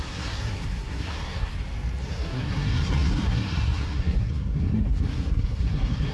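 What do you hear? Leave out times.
Snowmobile engine revving up and down as the sled rides across the snow, its pitch rising and falling.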